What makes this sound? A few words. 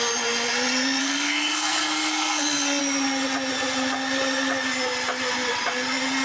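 concrete vibrator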